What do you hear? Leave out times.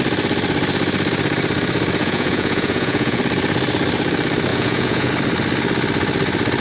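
Small single-cylinder air-cooled engine of a jukung outrigger boat running steadily under way. It is loud and close, and its pitch and level hold even throughout.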